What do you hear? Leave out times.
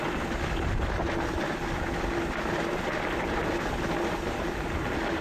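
Mountain bike being ridden along a dirt trail: tyre noise and rattle.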